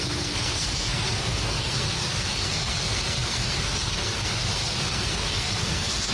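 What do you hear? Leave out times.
A large flock of small birds making a steady, dense wash of chirping, with a low rumble underneath.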